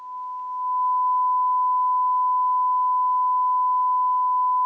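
A steady 1 kHz sine-wave test tone from a test CD, played through a pair of speakers by a Denon DRA-F109DAB hi-fi receiver. It fades in as the volume knob is turned up, reaches full level about a second in and then holds steady, showing the amplifier working fine through both speakers.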